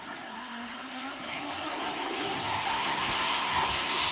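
The 48-volt 9 cm high-speed cooling fans of a 2000-watt FM power amplifier spinning up after power-on: a whine over rushing air that rises steadily in pitch and loudness, levelling off about three and a half seconds in.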